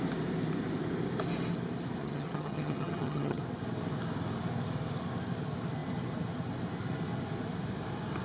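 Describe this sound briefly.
Steady outdoor background noise with a rumble, like passing traffic.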